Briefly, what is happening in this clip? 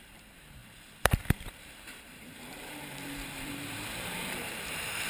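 Sea-Doo personal watercraft engine running on open water, its pitch rising and falling as the throttle is worked, with spray hissing off the hull.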